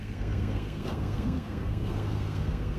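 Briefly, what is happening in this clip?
Honda four-stroke outboard motor running steadily under way, a low even hum mixed with wind on the microphone and water rushing past the hull.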